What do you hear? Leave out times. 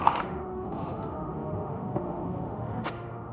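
Steady background hum of a busy outdoor food court.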